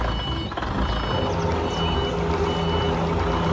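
Hangcha forklift reversing with a load. Its engine runs with a steady rumble, under a high reverse-alarm beep that repeats a little under twice a second.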